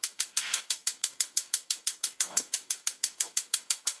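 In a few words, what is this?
stove igniter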